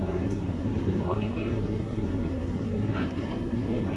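JR Hokkaido H100 diesel-electric railcar under way, its engine and generator running with a steady low hum of several tones, heard from inside the car behind the cab. Snatches of voices come through briefly, about a second in and again near three seconds.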